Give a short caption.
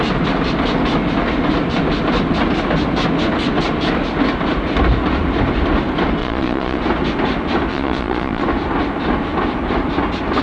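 Steam-hauled train running past, its exhaust beats and wheels making a rapid, regular beat over a continuous rumble.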